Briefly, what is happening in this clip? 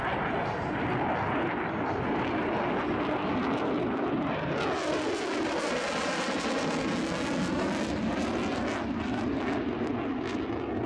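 Loud, continuous jet roar from an F-35's afterburning Pratt & Whitney F135 engine during a low demonstration pass, with a slow phasing sweep as the jet moves.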